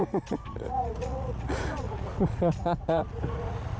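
KTM 890 parallel-twin motorcycle engines idling at a standstill, a steady low rumble under short bits of men's talk and laughter.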